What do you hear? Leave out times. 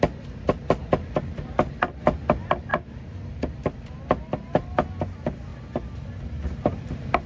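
Steel cleaver chopping braised pork on a plastic cutting board.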